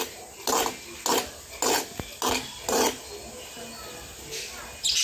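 A metal ladle scraping and knocking against an aluminium cooking pan as the contents are stirred: about seven strokes roughly every half second, then a pause and a longer scrape near the end.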